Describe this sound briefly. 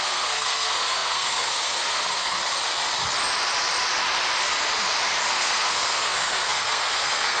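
Loud, steady rushing hiss with no clear pitch.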